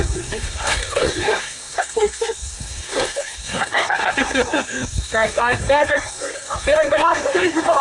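Indistinct voices of people talking, without clear words.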